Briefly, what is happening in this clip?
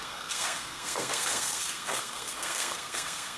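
Newspaper pages rustling and crackling in irregular bursts as they are turned and handled.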